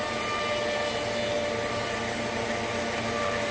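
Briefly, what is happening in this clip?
Band sawmill running and cutting through an acacia log: a steady machine whine with several held tones.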